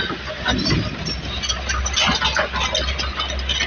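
JCB 205 crawler excavator working: a steady low engine hum under irregular clanks, clicks and squeaks from the machine's metal parts.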